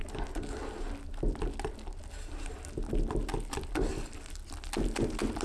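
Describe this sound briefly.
Wire whisk beating a thick batter of eggs, kefir and flour in a glass bowl: wet stirring with the wires clicking against the glass.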